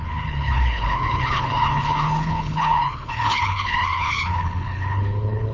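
Tyres of a skid car, a sedan on an outrigger caster-wheel rig, squealing as it slides through a turn: a steady high squeal that wavers and breaks briefly about two and a half seconds in, over the engine running. The squeal stops near two-thirds of the way through and the engine then revs up.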